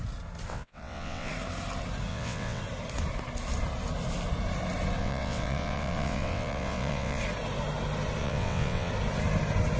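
Diesel engine of a New Holland TD590 tractor running steadily, the sound cutting out for an instant about half a second in.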